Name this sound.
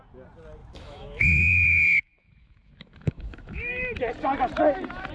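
referee whistle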